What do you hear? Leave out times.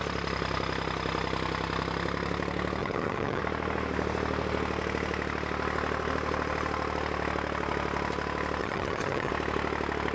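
Farm tractor engine running steadily while it hauls a log-laden forestry trailer through snow.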